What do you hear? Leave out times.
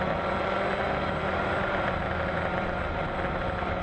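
Motor and propeller of an FPV model aircraft heard from on board: a steady droning whine with small drifts in pitch, over a rumble of wind on the microphone.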